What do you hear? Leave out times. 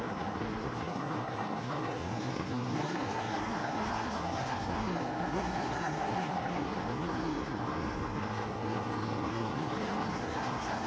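Go-kart engine racing at full throttle, its pitch dropping and climbing again several times as the kart brakes into corners and accelerates out of them.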